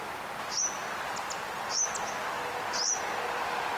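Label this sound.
bird call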